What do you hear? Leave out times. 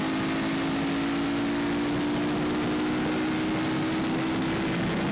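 2019 Yamaha R3's 321 cc parallel-twin engine and exhaust riding in high gear.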